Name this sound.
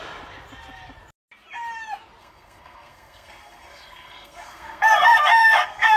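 rooster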